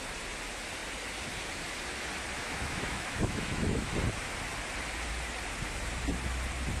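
Heavy rain pouring steadily, a continuous hiss, with a few low thumps about halfway through.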